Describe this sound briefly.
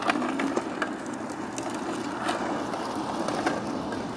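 Hard plastic wheels of a child's push toy car rolling over a concrete driveway: a steady rumble with scattered small clicks and knocks.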